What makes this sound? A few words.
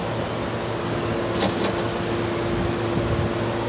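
oil draining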